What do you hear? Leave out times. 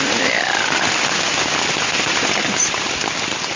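Rain falling on a tent, heard from inside: a steady hiss with many separate drops ticking on the fabric.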